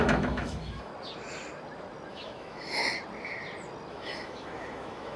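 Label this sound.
dog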